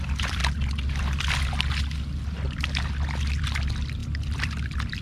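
Shallow water splashing and trickling in a mosquito-net fish trap holding catfish, with many short, quick splashes over a steady low rumble that fades about four and a half seconds in.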